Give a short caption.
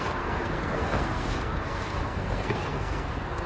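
Steady wind rumble on the microphone, with a few faint rustles or ticks over it.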